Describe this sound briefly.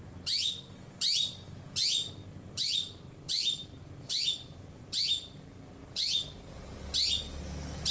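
A caged songbird calling loudly.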